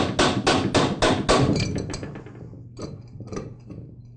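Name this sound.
hammer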